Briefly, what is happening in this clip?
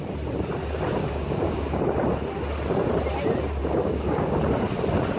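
Wind buffeting the microphone aboard a moving fishing boat, over the rush of water along the hull and a low rumble that pulses unevenly.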